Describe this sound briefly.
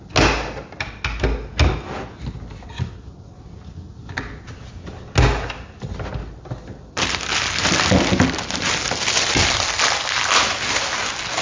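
A few sharp knocks and clicks of hard plastic as a monitor's stand neck is fitted and seated into the bracket on the monitor's back.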